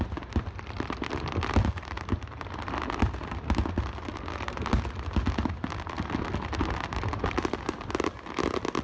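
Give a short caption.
Aerial fireworks display.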